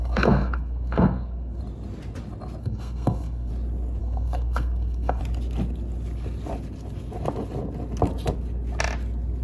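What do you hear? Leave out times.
The metal and rubber parts of an old Mercruiser 260 marine mechanical fuel pump being pried apart with a screwdriver and handled: irregular clicks and knocks.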